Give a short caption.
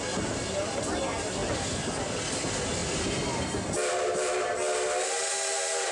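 Steam train's passenger cars rolling along the track with a steady rumble and clickety-clack of wheels on rail joints.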